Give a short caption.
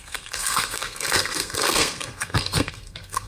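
Plastic piping bag crinkling and crackling as it is squeezed and handled, with soft clay being pulled and torn.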